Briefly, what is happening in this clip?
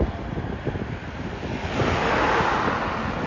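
Wind buffeting the microphone, with a vehicle going past.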